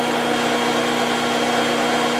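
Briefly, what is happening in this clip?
Bridgeport milling machine running off a rotary phase converter, its spindle turning in back gear at about 80 RPM: a steady electric motor hum with several held tones.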